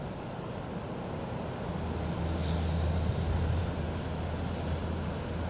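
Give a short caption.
Ocean surf washing over a rocky reef shore, with wind: a continuous rushing noise.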